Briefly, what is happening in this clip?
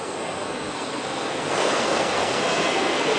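Wind on the microphone.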